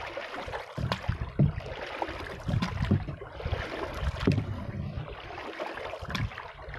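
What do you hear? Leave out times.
Small wooden boat being paddled on a river.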